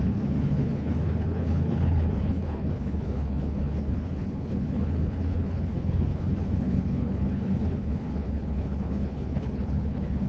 Soundscapes > Urban
Driving by on bus as passanger (ST)
Recorded with Zoom H6studio XY built-in microphones.